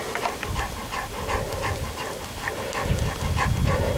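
A dog panting faintly, with a few light clicks.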